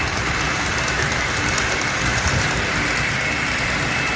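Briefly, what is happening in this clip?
Model train locomotives running on the layout's track.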